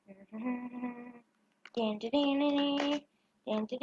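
A female voice humming two long, steady notes, the second higher and louder than the first.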